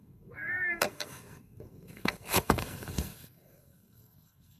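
A domestic cat meowing once, a short arched call about half a second in, as a cat left outside asking to be let in. It is followed by a series of knocks and bumps, the loudest about two and a half seconds in.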